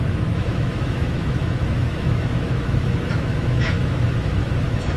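Steady low rumble of background noise in a quiet room, with a faint brief hiss about two-thirds of the way through.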